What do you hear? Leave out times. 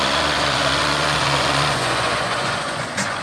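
Belarus 510 tractor's diesel engine running close by as it hauls a loaded sugarcane trolley past.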